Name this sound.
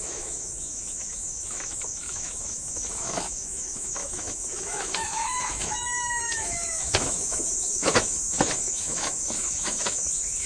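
rooster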